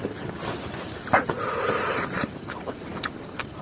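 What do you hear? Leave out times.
Close eating sounds of someone eating rice by hand: chewing and mouth clicks, with fingers scraping and rustling on a banana leaf, several louder rustles spread through.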